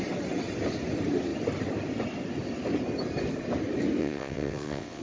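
Passenger coaches of a departing heritage train rolling past close by: a steady rumble of wheels on the rails, with faint clicks as they run over the rail joints.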